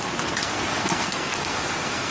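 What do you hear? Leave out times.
Steady hiss of falling rain.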